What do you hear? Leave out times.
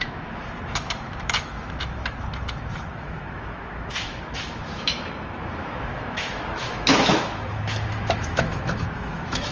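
Workshop noise: scattered light metallic clicks and knocks over a steady low hum.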